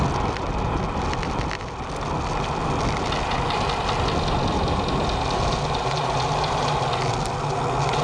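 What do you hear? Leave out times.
Steady wind and road noise on a bicycle-mounted camera's microphone while riding at racing speed in a bunch of road bikes, dipping briefly a few times.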